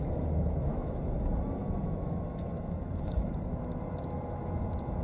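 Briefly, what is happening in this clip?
Race-prepared Nissan GT-R R35's twin-turbo V6 with an aftermarket exhaust, heard from inside the car under hard track driving. The engine note climbs in pitch through the gears, breaks at each quick upshift, and falls away as the car slows for corners.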